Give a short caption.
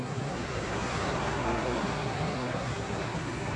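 Caterpillar 320D excavator's six-cylinder diesel engine running steadily while it digs and loads, with road traffic swelling past several times.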